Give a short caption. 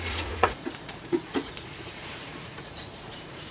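Kitchen handling sounds: scattered clicks and knocks of bowls, utensils and an aluminium pot.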